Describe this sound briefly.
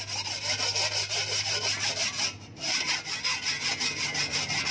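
Hand sharpening stone, wetted, rubbed back and forth along the edge of a steel shovel blade.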